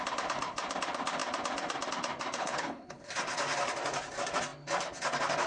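Rapid clicking and scraping of a tool working slag off a fresh E6013 stick-weld bead on steel, in three runs with short breaks about two and a half and four and a half seconds in.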